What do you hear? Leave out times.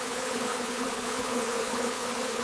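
Many honey bees buzzing together in a steady, even hum.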